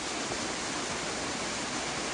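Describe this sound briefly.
Small mountain-stream waterfall pouring over and between boulders.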